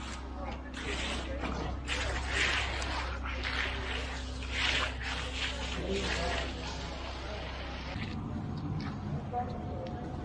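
Hand trowels and floats scraping and smoothing wet concrete in repeated strokes. A steady low engine hum runs underneath and drops away about seven and a half seconds in.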